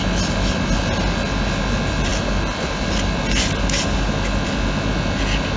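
Pencil scratching on paper in short, faint strokes, with two louder strokes close together about two-thirds of the way through, over a steady low hum.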